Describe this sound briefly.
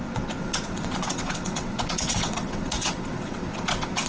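Computer keyboard keystrokes, typing in short irregular bursts of clicks with brief pauses between them.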